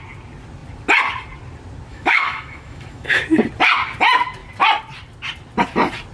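Small white fluffy dog barking: a series of short, sharp barks, about a second apart at first, then coming quicker in a cluster.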